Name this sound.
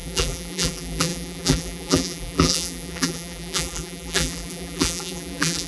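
digging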